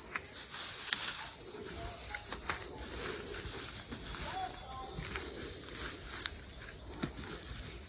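Steady high-pitched insect chorus, with soft rustling and scraping of a hand digging potatoes out of loose soil and one sharp click about a second in.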